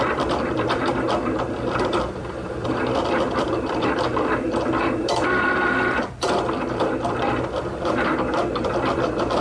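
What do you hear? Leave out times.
Cricut Explorer Air 2 cutting machine running a cutting pass: its carriage and roller motors whirr and buzz in short, changing runs as the blade traces the sticker outlines, with brief stops between moves.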